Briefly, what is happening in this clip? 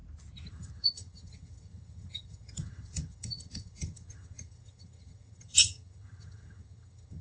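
Fly-tying thread wrapped under hard tension around the hook and a bucktail clump: faint scattered clicks and short squeaks over a low steady hum.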